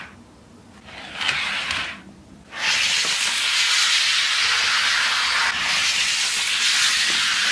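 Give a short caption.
HO scale model train running on sectional track.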